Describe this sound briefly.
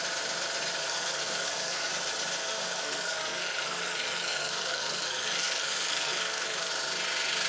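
A couple of faint clicks.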